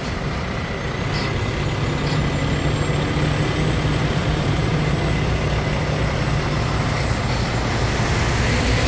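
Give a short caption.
Diesel semi-trucks hauling shipping containers idling and rolling past, a steady low engine rumble.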